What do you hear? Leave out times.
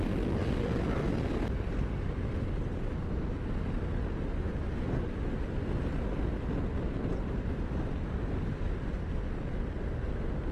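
Honda NC 750X motorcycle riding at road speed: a steady rush of wind over the microphone, with the bike's running noise beneath it.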